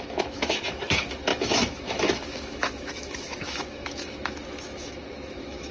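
Clear plastic storage box handled and paper cut-out figures shuffled: a few scattered light clicks and rustles over a faint low hum.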